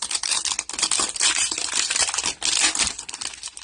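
Plastic-foil wrapper of a Donruss Optic football card pack crinkling and tearing as gloved hands rip it open: a dense run of sharp crackles.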